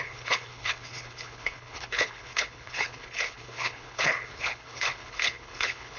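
Pepper grinder being twisted to grind black pepper, a run of short, even grinding clicks at about two or three a second.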